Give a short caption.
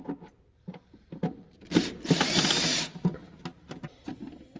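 Cordless drill-driver running in short bursts.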